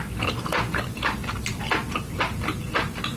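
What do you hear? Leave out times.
Close-miked chewing of cooked enoki mushrooms.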